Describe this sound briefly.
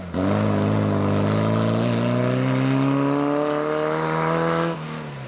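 Rally cars, among them a historic Škoda saloon, driving flat out through a bend one after another. The engines rev up, drop back and climb again through gear changes, and the sound switches abruptly from one car to the next several times.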